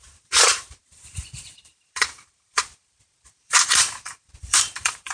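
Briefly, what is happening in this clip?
An AR-15 in .223 Wylde being handled: metallic clicks as it is loaded and worked.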